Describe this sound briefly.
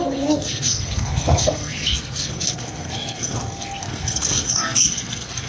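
Rooster and hen moving about with scattered low clucks, over many small caged birds chirping high and short throughout.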